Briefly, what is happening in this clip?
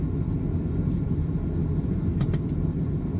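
Steady low rumble in the cabin of a Boeing 737-500 taxiing, its CFM56 engines running at low power.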